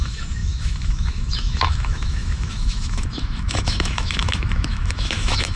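A knife shaving a wooden stick into kindling, then a quick run of sharp clicks and crinkles as a plastic rice pouch is cut open in the second half.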